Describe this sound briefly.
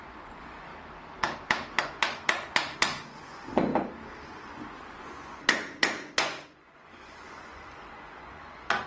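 A mallet striking a wood chisel, chopping out the waste between dovetail pins.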